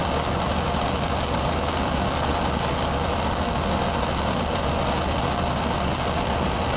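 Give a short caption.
Hand-held propane torch burning with a steady hiss as its flame is held against the can.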